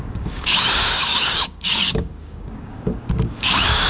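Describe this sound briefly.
Cordless drill/driver driving screws into a flush-mount rod holder on a plastic kayak deck. The motor whines in several short runs, its pitch rising and falling with each run.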